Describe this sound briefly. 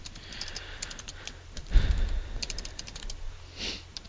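Computer keyboard typing: quick, irregular keystrokes as code is entered, over a steady low hum.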